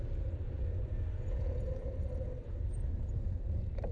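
Wind rumbling on a bicycle-mounted action camera's microphone while riding, mixed with tyre and road noise on a wet lane: a loud, steady low rumble.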